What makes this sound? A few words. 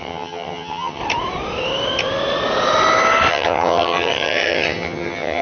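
RC car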